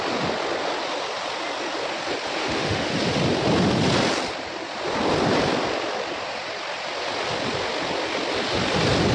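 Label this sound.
ocean waves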